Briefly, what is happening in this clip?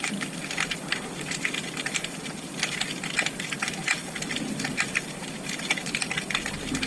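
Dense underwater crackling of many sharp, irregular clicks, typical of snapping shrimp, picked up through a GoPro's waterproof housing on the sea floor.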